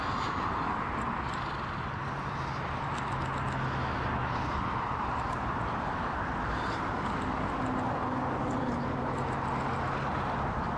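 Steady road traffic noise: cars running past on a nearby road, a continuous tyre rush with a low engine hum that swells and fades as vehicles pass.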